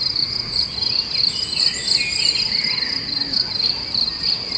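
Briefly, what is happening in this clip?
Crickets chirping.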